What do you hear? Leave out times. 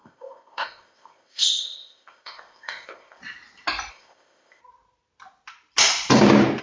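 Scattered knocks and clinks from tools and engine parts being handled.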